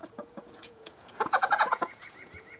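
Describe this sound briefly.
Rooster crowing.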